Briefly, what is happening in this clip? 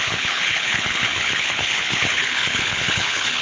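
Corded electric hammer drill boring into a plastered wall, running steadily at full speed with its rapid hammer action. These are the holes for plastic wall plugs.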